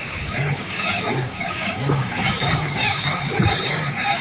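Insects droning with one steady high-pitched tone, with a single faint click about three-quarters of the way through.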